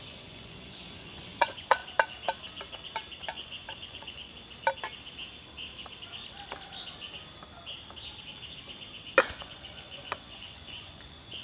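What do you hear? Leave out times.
Steady high-pitched chorus of forest insects, crickets or cicada-like, droning without a break.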